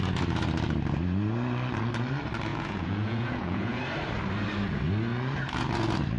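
Mitsubishi Lancer Evolution rally car's turbocharged engine revving up and down through a slide, its pitch climbing and dropping several times. Bursts of crackling pops come near the start and again about five and a half seconds in.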